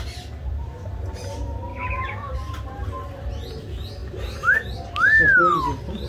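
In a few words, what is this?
bird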